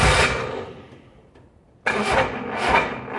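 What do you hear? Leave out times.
Fiat Abarth 850 TC's rear-mounted four-cylinder engine cold-started after a month standing.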